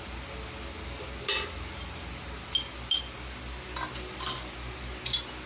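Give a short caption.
Small metal dye tins clinking and clicking against each other as they are picked through on a metal tray: several sharp clinks.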